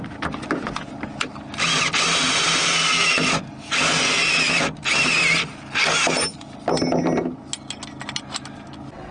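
Power drill running in about six start-stop bursts, the longest about two seconds, as a 9/16-inch twist bit bores through the lined steel floor of a pickup bed. It stops after about seven seconds, leaving a few light clicks near the end.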